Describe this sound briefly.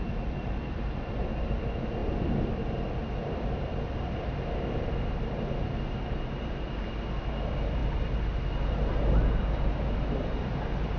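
Great Lakes thousand-foot bulk freighter's engines and exhaust passing close by, a steady low rumble with a faint high whine over it.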